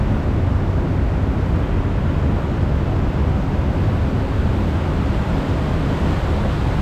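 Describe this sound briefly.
Steady rushing, rumbling noise as a round river rapids raft rides up an inclined conveyor lift, the lift machinery and running water blending into one unbroken sound.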